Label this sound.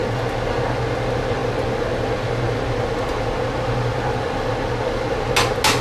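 cookware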